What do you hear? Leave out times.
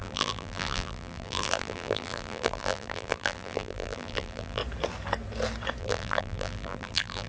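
Close-miked eating of black bean noodles: wet chewing and slurping with many short clicks and smacks, and a few longer slurps.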